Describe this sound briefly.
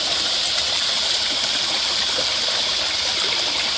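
Creek water running steadily, an even rushing flow without breaks.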